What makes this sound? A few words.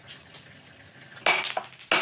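air blow gun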